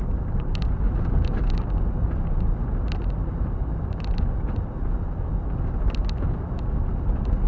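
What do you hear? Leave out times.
Steady road and engine noise heard inside a car cruising on an open highway, with scattered brief clicks and rattles throughout.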